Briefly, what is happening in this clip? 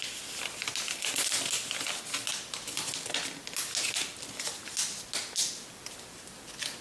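Sheet of kraft paper being handled and folded: faint, irregular rustling and crinkling, with short crackles as flaps are lifted and creases pressed.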